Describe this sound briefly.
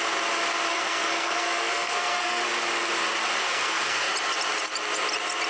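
Car engine and drivetrain droning inside the cabin at road speed.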